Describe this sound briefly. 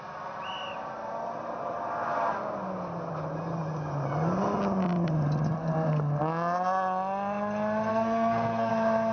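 Front-wheel-drive rally cars at full throttle on a gravel stage: an engine revs hard, its pitch climbing and dropping again and again through quick gear changes as the car approaches.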